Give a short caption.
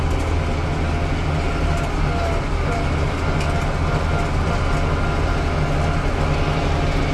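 Farm tractor engine running at a steady speed, heard from the operator's seat as a loud, even, low drone.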